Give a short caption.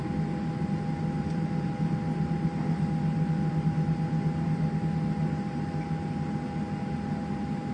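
Cabin noise aboard a Boeing 737-700 taxiing, its CFM56-7 engines at idle.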